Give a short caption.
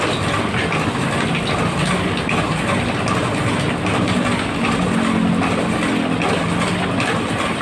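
Hand stapler clicking shut through stacks of photocopied pages, several sharp clicks with paper rustling.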